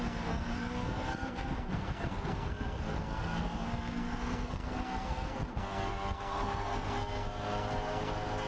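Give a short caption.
Honda Civic Si touring race car's four-cylinder engine at racing speed, heard from inside the stripped cabin. Its pitch climbs repeatedly as it pulls through the gears, dropping when the driver lifts and shifts.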